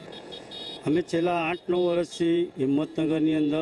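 Speech: a man's voice talking from about a second in. Before it comes about a second of background street noise.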